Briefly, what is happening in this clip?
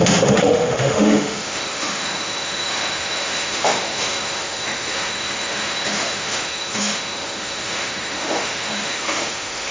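Cauliflower tomato curry sizzling in a frying pan while a spatula stirs and scrapes through it, with frequent light clinks against the pan.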